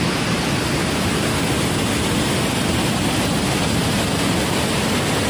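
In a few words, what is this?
river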